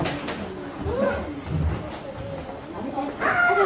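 Bare feet of a karateka stepping and stamping on a dojo floor during the kata Kushanku, with sharp snaps of the gi sleeves early on. Near the end a drawn-out pitched vocal cry comes in and carries on past the end.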